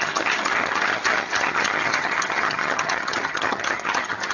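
Audience applauding: dense, steady clapping from many people that starts abruptly at the close of a speech.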